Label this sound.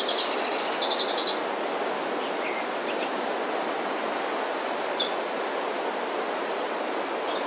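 songbird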